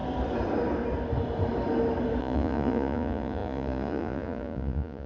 Soundscapes > Urban
ratikka6 copy
tram, vehicle